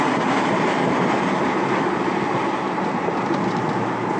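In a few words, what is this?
car engine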